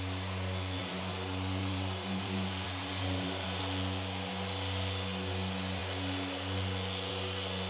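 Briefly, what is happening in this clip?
Electric Festool car polisher running steadily with an even motor hum and whir as its foam pad is worked over the paint.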